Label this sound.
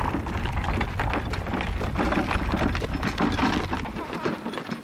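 utility vehicle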